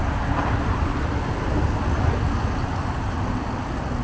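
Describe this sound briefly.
Wind buffeting the microphone of a camera moving along an outdoor path, an irregular low rumble throughout.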